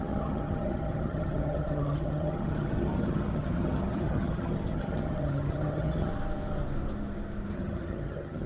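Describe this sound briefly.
Mercedes-Benz Citaro facelift city bus, its rear-mounted diesel engine idling at a stop: a steady drone with a hum that wavers slightly in pitch.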